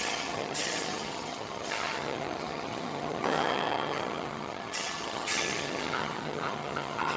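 Robot welding cell and its jig fixture on a factory floor: a steady machinery hum with repeated short hissing bursts, about a dozen in all, and light metal clinks.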